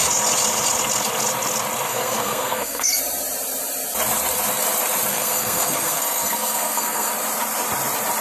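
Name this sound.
metal lathe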